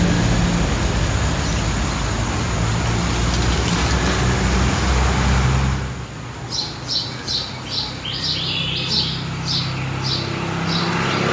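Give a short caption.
Honeybees buzzing around flowers.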